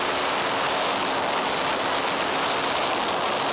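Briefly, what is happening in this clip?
Steady wind rush over the onboard camera of an FX-79 flying wing in cruise, with the even hum of its motor and propeller held at two steady tones underneath.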